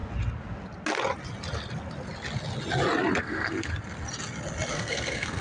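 Skateboard: one sharp clack of the board on pavement about a second in, then the wheels rolling and rattling over rough asphalt.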